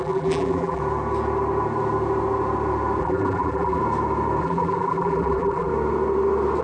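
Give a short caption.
Sustained droning soundtrack tones, a low hum under ringing mid-range tones, swelling slowly louder as tension-building film score.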